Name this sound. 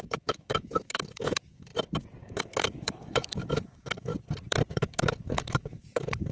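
scraper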